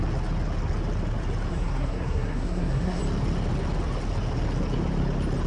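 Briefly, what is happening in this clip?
Steady din of heavy city traffic around a scooter crawling in a jam: motorcycle and bus engines running at low speed, a continuous low rumble.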